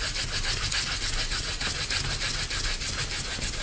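Stencil brush bristles scrubbing in small circles over a stencil and painted wood, a faint brushing with a quick, even rhythm of strokes.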